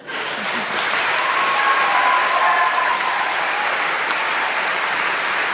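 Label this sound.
applause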